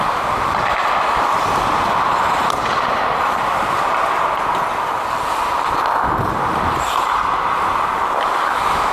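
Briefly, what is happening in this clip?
Indoor ice hockey rink during play: skates scraping and sticks on the ice, with echoing distant calls from players.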